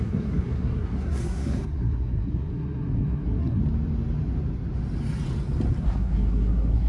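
Motor vehicle running, with steady low engine and road noise; the low hum grows stronger about five and a half seconds in.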